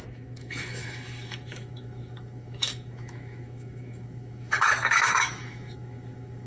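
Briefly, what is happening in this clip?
Kitchen containers and utensils being handled, making light knocks and clinks.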